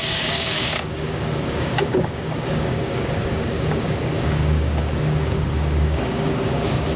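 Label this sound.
drill driver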